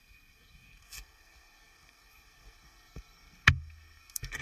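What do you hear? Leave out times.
Underwater ambience picked up through a dive camera: a low rumble with scattered clicks and knocks, and several short hissing bursts of diver's bubbles.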